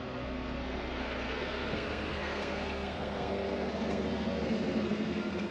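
City street traffic: engines running and a vehicle passing close, growing louder about three and a half seconds in and loudest about four and a half seconds in.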